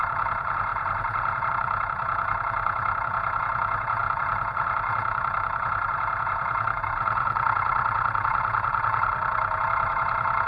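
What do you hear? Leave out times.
Off-road vehicle engine idling steadily.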